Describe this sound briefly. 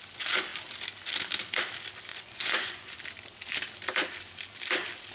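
Kitchen knife slicing napa cabbage thinly on a wooden cutting board: about ten cuts at a steady pace.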